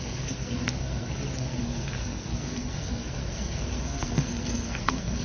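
Outdoor ambience with a steady high insect drone and scattered light clicks and rustles, the sharpest tick about four and a half seconds in.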